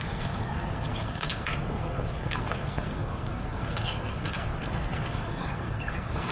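Scissors snipping luffa (patola) shoots and leaves into small pieces: about ten short, sharp snips at an irregular pace.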